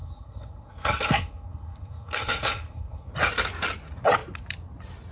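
Clatter stick shaken in short rattling bursts about every second and a quarter, four times, followed by one sharp, louder snap about four seconds in. The stick is kept at low intensity to habituate a puppy to its noise.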